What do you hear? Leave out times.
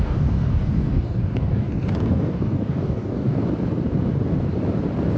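Wind buffeting the microphone: a loud, steady, gusty low rumble, over city street noise.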